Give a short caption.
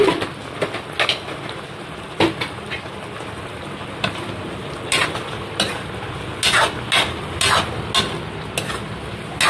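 A spoon knocking and scraping against a wok as a simmering stew is stirred.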